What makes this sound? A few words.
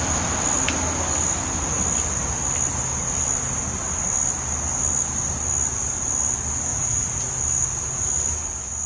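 insect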